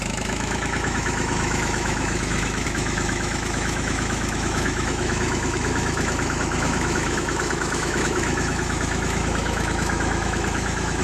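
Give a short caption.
IMT 533 tractor's three-cylinder diesel engine running steadily, freshly overhauled and three hours into its running-in.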